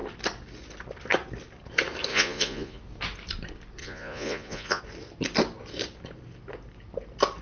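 Biting into and chewing juicy green orange wedges: irregular sharp crunches and wet mouth sounds, several a second at times.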